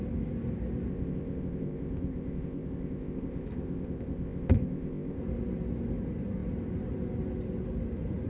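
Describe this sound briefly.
Cabin noise inside an Airbus A320neo: a steady low rumble of the engines and airflow with a constant hum, unchanging throughout.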